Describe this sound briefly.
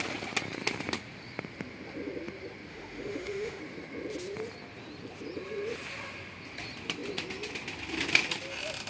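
Domestic pigeons cooing over and over.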